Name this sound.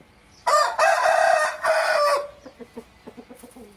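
rooster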